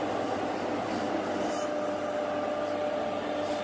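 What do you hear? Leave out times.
CNC router spindle running with a gang of three saw blades, cutting parallel grooves into a panel. It makes a steady whine over a loud rushing noise.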